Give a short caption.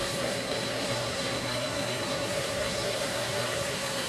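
Dust-extraction vacuum running steadily with a whine, drawing through a hose on a hand sanding block, while sandpaper rubs back and forth over body filler.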